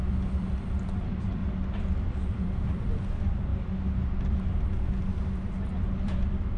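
Electric train running along the track, heard from inside the passenger car: a steady low rumble with a constant hum.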